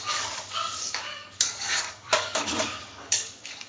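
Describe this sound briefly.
A metal spoon scraping and clinking against a metal kadhai while stirring a watery curry: a string of irregular scrapes and knocks.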